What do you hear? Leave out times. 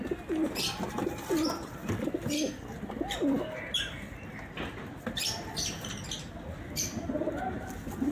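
Caged domestic pigeons cooing over and over in low, wavering murmurs, with many short sharp clicks scattered among the coos.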